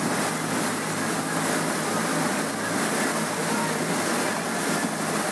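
A small boat's motor running steadily under way, with a constant rush of water along the hull.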